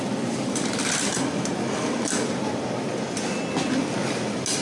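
A few light knocks and clicks from a person moving about close to the microphone: three short ones spread over the few seconds, the last the sharpest, over a low steady room background.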